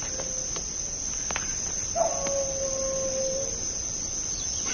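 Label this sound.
hound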